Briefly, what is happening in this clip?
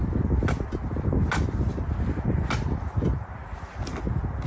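Steel spade digging into root-filled turf and soil.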